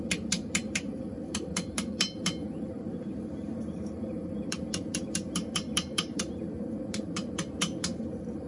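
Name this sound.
hammer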